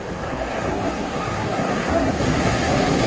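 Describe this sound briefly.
Sea surf breaking on a sandy beach, the waves rushing in and washing up the shore in slow swells that rise and fall. Wind gusts on the microphone add a low rumble.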